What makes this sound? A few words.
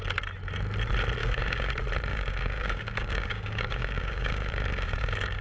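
ATV engine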